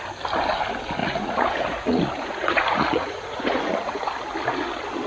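River water splashing and sloshing close by, in irregular uneven bursts.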